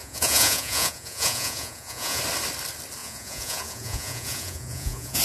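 Plastic bags rustling and crinkling in short bursts as they are handled.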